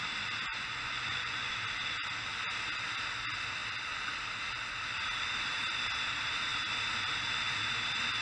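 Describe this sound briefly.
Steady rushing of wind and breaking water on the open deck of a cargo ship under way, with no distinct events.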